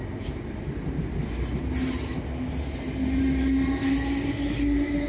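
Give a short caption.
British Rail Class 455 electric multiple unit pulling away and accelerating: a steady traction whine rising slowly in pitch over the rumble of the wheels, with a string of clacks from the wheels on the track as the carriages pass.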